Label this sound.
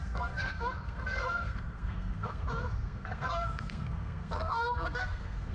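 goose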